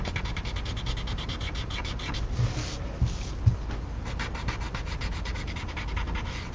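Paper blending stump (tortillon) rubbed in rapid short back-and-forth strokes over graphite on a paper tile, smoothing the shading into a soft blend. A few light knocks near the middle.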